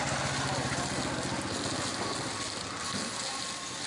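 A small motorbike engine running, fading away about two and a half seconds in, with a steady hiss underneath.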